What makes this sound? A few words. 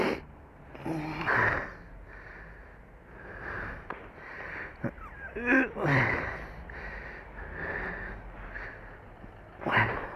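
breathing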